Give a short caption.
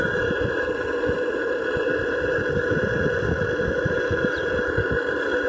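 Small Gemini model steam engine running steadily under steam, a continuous even mechanical running sound that does not change.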